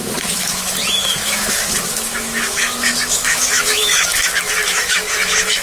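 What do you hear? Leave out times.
White domestic ducks quacking now and then while bathing in a pond, with water splashing throughout.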